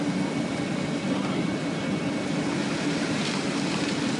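Jeep Wrangler Rubicon's 3.6-litre V6 running low and steady as the Jeep crawls slowly over a tilted off-road ramp.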